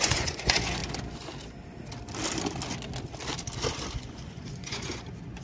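Thin plastic shopping bags rustling and crinkling as they are handled and lifted into a car boot, loudest in the first second and fading after.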